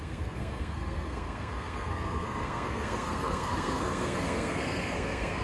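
Street traffic ambience: a steady rumble of road vehicles running past.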